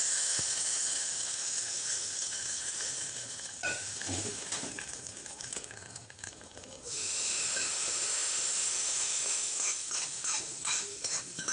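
Hot tempering of mustard seeds, garlic and curry leaves fried in oil, poured into a pot of cooked moong dal: a loud sizzle that starts suddenly and dies down over about four seconds, then sizzles again about six and a half seconds in. Near the end a steel ladle stirring the dal clicks and knocks against the pot several times.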